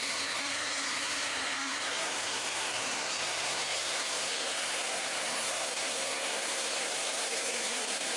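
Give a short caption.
Turbocharged diesel engine of a 10,000 lb pro stock pulling tractor at full throttle, dragging a weight-transfer sled.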